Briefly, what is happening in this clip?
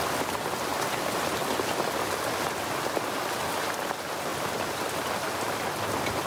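Steady monsoon rain falling on trees and surfaces, a dense, even wash of sound that holds constant throughout.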